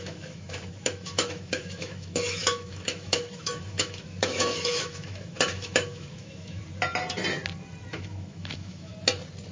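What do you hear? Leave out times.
Makhana (fox nuts) frying in mustard oil in an aluminium pot. A metal slotted spoon stirs them, making frequent clinks and scrapes against the pot over a sizzle, with a steady low hum underneath.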